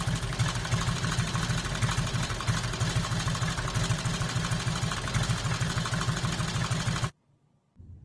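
A loud, steady mechanical running sound with a fast, even pulse, starting suddenly just after the start and cutting off abruptly about seven seconds in.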